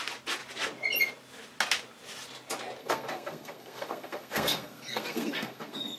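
Steel locker rattling and knocking as a person squeezes inside and pulls its metal door shut, with a string of bumps against the sheet-metal walls, clothes rustling and a few short squeaks.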